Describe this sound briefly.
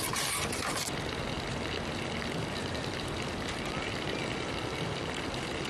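A large blade splitting and shaving green bamboo into thin strips.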